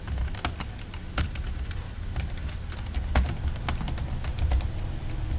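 Computer keyboard being typed on: a run of quick, uneven key clicks as a short title is typed, over a low steady hum.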